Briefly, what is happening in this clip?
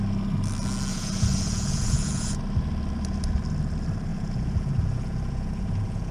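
Boat's outboard motor running steadily at low trolling speed.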